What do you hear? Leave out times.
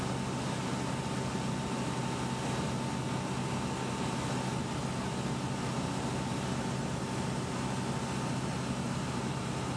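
Ultralight aircraft's piston engine and propeller running steadily at cruise power, heard inside the cockpit, with an even hum and a steady higher whine over the rush of air, unchanging in pitch.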